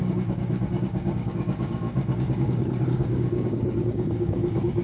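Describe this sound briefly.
Johnson 85 Javelin outboard's two-stroke V4 engine running steadily out of the water.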